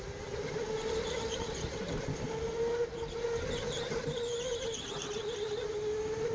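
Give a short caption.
Electric go-kart motor whining, rising in pitch as the kart accelerates down each straight and dropping back into the corners, again and again. Short high tyre squeals in some turns, and rumbling wind and vibration on the on-board camera.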